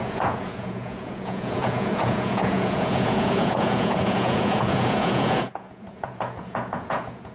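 Kitchen knife chopping fresh coriander on a wooden cutting board: repeated sharp taps of the blade on the wood. A steady hiss lies under the taps and drops away abruptly about five and a half seconds in. After that the taps come clearer and faster, about four or five a second.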